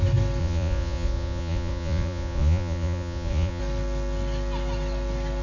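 Steady electrical hum made of several constant tones, with a couple of faint low thumps.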